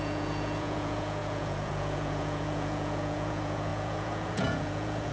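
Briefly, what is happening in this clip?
Bobcat A300 Turbo skid-steer loader's turbocharged diesel engine running steadily as the machine is driven about, its note shifting now and then with load.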